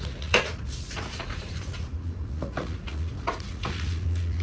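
Light taps and rustles of a cardboard product box being handled and turned over, over a steady low hum.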